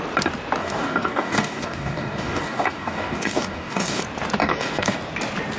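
Bricklaying work: trowels clinking against bricks and a mortar bucket and scraping up mortar, a run of irregular sharp clicks with a few short scrapes.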